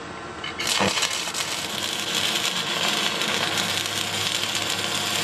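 Arc welding on steel: the arc strikes suddenly about half a second in, then sizzles steadily as a weld bead is run.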